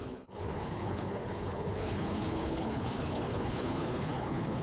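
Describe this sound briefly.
Off-road karts' engines at full throttle, heard from onboard cameras on the 750cc Honda-powered cross kart and the 1000cc BMW-powered trophy kart.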